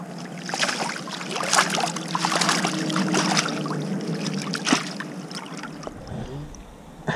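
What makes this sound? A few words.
fish splashing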